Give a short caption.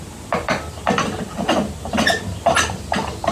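Incandescent light bulbs being screwed by hand into a traffic light's sockets: a string of irregular light clicks and ticks as the bulbs turn in their sockets and knock against the metal reflectors.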